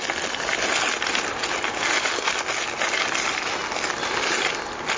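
Steady rattling and clinking of small steel hardware, bolts and washers being handled.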